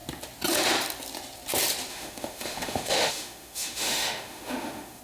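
Cardboard being handled and fitted against a truck's sheet-metal firewall to make a template: rustling and scraping, with three sharp knocks a little over a second apart.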